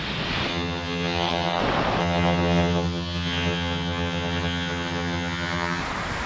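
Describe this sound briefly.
Wind buffeting the microphone over the rush of the ship's bow wave, a steady noisy rumble.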